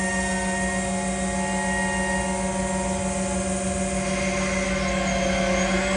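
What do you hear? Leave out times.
A large engine running at a steady speed with a deep, even hum.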